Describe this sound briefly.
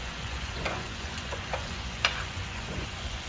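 Pork belly slices sizzling steadily in a fish-sauce glaze in a non-stick frying pan, with a few light clicks of wooden chopsticks against the pan and meat as the pieces are turned.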